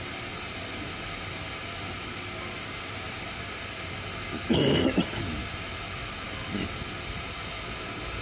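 Steady hiss of a pocket canister stove burning under a covered pot, heating water. A brief loud noise cuts in about four and a half seconds in.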